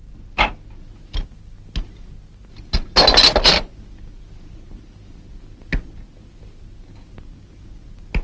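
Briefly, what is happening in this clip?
Hard knocks and clinks of small metal type-casting moulds and tools being set down and handled on a workbench: about a dozen separate strikes at uneven intervals.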